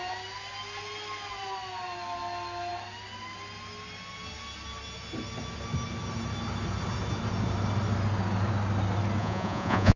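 Electric ice-carving power tool whining with a slowly wavering pitch, fading out about halfway through. A low, steady machine hum then takes over and grows louder toward the end.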